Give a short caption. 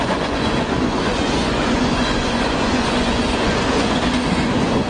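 Refrigerated boxcars of a fast freight train passing close by: a loud, steady rumble and clatter of steel wheels over the rail joints.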